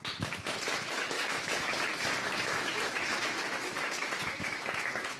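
Audience applauding the close of a talk: many hands clapping together, dying away near the end.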